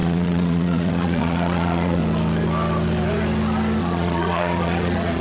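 Loud, steady amplifier drone from the band's rig: one low note held and ringing on through distorted amps between songs. Voices are mixed in, clearest near the end.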